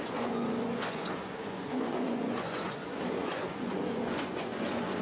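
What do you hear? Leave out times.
Sheepskin and leather processing machines running in a tannery workshop: a steady mechanical noise with a low hum that comes and goes, and scattered clicks.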